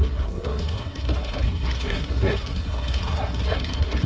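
Ailsa double-decker bus's front-mounted Volvo diesel engine running with a steady low rumble, heard from inside the lower deck.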